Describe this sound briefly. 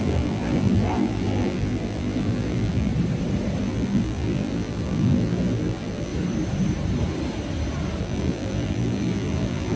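Steady rumble of running snack-production-line machinery, with a faint high whine that comes and goes.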